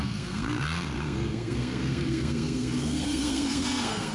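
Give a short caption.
Motocross bike engines revving hard as riders race past on a dirt track, their pitch rising and falling again and again with each throttle change and gear shift.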